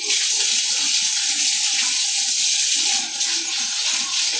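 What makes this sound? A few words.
running water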